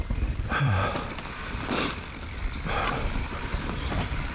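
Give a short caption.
Mountain bike riding down a dirt forest singletrack: the tyres roll over dirt, leaves and roots, and the bike rattles steadily.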